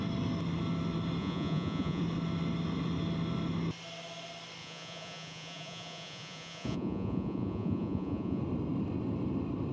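DN Solutions SVM 4100 CNC vertical machining center milling an aluminium part: a steady spindle hum under the hiss of the cut, with a faint repeating tone. The sound drops to a quieter level about three and a half seconds in and comes back loud about three seconds later.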